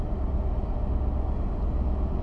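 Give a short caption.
First Great Western Class 43 HST power car's diesel engine and wheels running as the train draws in alongside the platform. It is a low, steady rumble that grows steadily louder.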